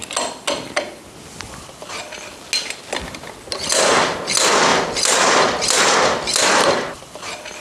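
Steel slide-hammer puller working the gear off an outboard prop shaft housing. A few light metal clicks come as it is set, then about five heavy metallic blows with ringing, a little over half a second apart, as the sliding weight is slammed against its stop.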